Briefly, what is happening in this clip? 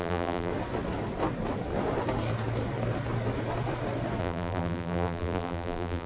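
A vehicle engine runs with a steady low hum while the vehicle is under way, over a constant rush of road and wind noise.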